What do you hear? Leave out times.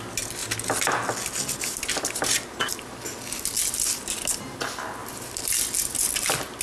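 Handling noise as raw chicken is salted by gloved hands in a foil-lined ceramic baking dish: irregular light clicks, taps and rustles of the foil lining, with the odd brief clink from the dish or the small ceramic salt bowl.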